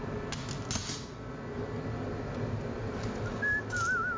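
Steady hum and rush of a blow heater's fan, with a few sharp clicks and taps of metal being handled. Near the end, a short warbling whistle, rising then wavering.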